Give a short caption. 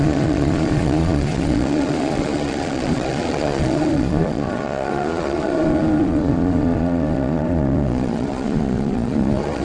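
Chevrolet Corvette C5's 5.7-litre V8, heard from inside the cabin at full throttle on track: its pitch climbs and breaks at upshifts.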